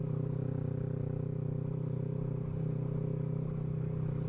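Kawasaki Versys 650's parallel-twin engine running at steady, unchanging revs while riding.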